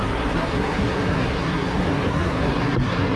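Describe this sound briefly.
Ocean surf washing in over rocks and sand in shallow water, a steady rushing wash, with wind rumbling on the microphone.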